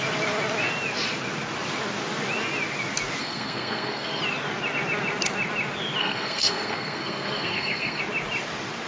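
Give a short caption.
A housefly buzzing in short, wavering stretches as it flies about, with several sharp clicks of wooden chopsticks snapping shut as they try to catch it.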